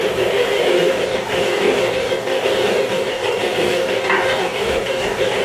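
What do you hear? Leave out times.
Electric tilt-head stand mixer running steadily at low speed, beating butter and sugar together (creaming) in its metal bowl: an even motor hum with the whir of the beater.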